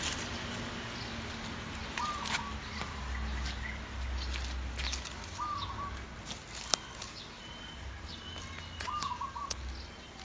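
A small bird chirping short warbled calls every few seconds over a steady low rumble, with a few faint clicks.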